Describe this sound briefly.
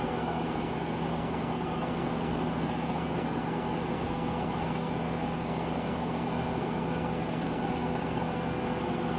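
Tri-Rail diesel locomotive idling at the platform close by: a steady, loud engine drone with a constant hum.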